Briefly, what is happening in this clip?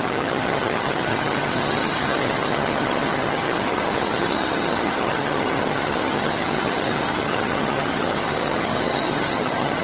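The Bhagirathi river rushing over rocks in a steady, unbroken roar of white water.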